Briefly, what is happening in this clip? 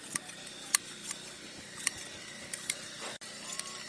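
Hand blade shears snipping through a sheep's fleece.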